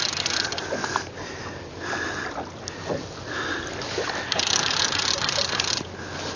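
A fishing reel being wound in short spells as a hooked fish is pumped up on a rod, over water slapping against a small boat's hull and wind.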